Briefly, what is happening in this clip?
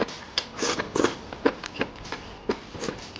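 Close-up eating sounds: a man chewing crisp stir-fried bamboo shoots with rice, a quick string of short crunches and wet mouth clicks.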